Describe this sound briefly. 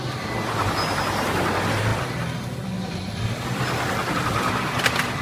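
Automatic powder tray filling and sealing machine (SP-3503B) running, its plastic slat conveyor carrying sealed foil trays with a steady low rumble and a faint high whine.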